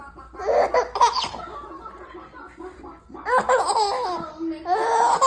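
Infant under five months old laughing in three bursts while being tickled on the tummy.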